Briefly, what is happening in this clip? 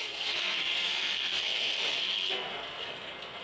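Large antique circular sawmill blade ripping through a burr oak log.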